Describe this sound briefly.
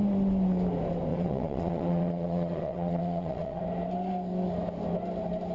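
Renault Mégane saloon race car's engine heard from inside the stripped, roll-caged cabin, running hard at speed.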